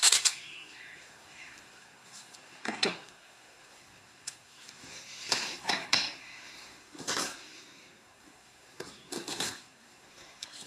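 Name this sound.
knife and vise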